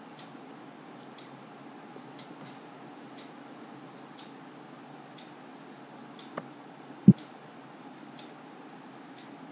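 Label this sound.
ticking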